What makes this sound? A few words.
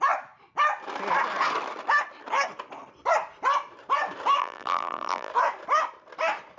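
dog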